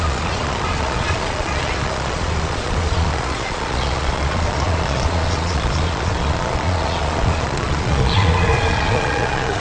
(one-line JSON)
{"title": "Wil, Switzerland - Afternoon relaxing with chickens and passing trains", "date": "2012-05-19 17:24:00", "description": "Awaiting soundcheck at Gare de Lion, Wil, Switzerland. Recorded on an Audio Technica AT815ST with a m>s setting and later reconnected with Waves S1 Imager plugin.", "latitude": "47.46", "longitude": "9.03", "altitude": "567", "timezone": "Europe/Zurich"}